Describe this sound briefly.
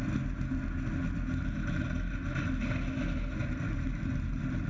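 Light aircraft's piston engine and propeller running steadily during taxi, heard from inside the cockpit.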